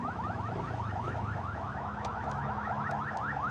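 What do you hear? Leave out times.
Yamaha NMAX scooter's single-cylinder engine running as the scooter pulls away and rides slowly.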